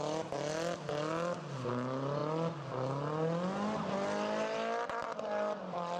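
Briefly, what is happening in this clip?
Drift car's engine revving up and down over and over as the throttle is worked through the slides.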